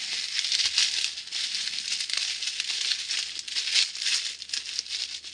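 Bubble wrap and packing paper crinkling and rustling as hands lift a wrapped vacuum tube out of a shipping box: a continuous run of irregular crackles.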